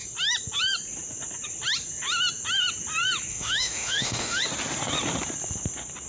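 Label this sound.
bird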